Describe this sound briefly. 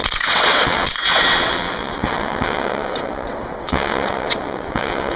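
Closed-bolt submachine gun firing short full-auto bursts, more than a dozen of them.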